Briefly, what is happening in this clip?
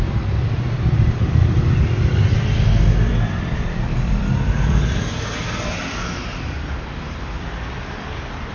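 City road traffic.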